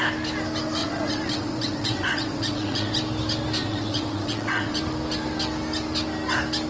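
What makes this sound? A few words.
bird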